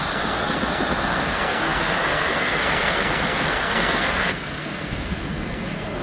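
Water from a large public fountain splashing and pouring in a steady rush. About four and a half seconds in it drops abruptly to a quieter hiss.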